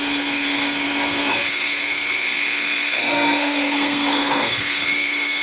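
Dremel rotary tool running at high speed, its bit grinding channels into a wooden plaque. A steady high whine throughout, with a lower hum that comes in twice, for a second or two each time.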